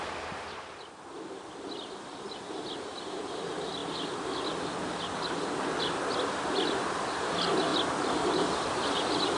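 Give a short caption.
Outdoor ambience: small birds chirping and trilling in quick, continuous runs, over a steady low rumble that slowly grows louder.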